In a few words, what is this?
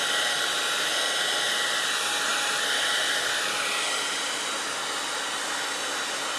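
hair dryer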